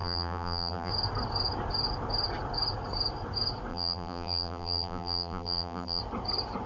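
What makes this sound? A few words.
cricket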